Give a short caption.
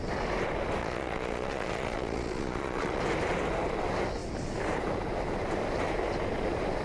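Steady rush of wind and road noise from a moving motorbike.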